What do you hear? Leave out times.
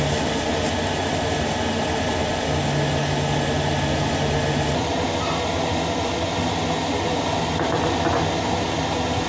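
Food frying in a pan with a steady sizzle.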